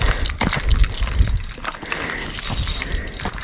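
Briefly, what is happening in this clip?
Spinning reel being cranked to bring in line: a whirring of the gears with many small clicks.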